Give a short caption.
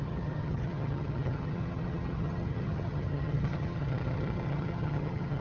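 Interior running sound of a 2002 Mitsubishi Fuso Aerostar KL-MP35JM city bus with a manual gearbox under way: its diesel engine drones steadily. Its note changes a few times as the load and gears change.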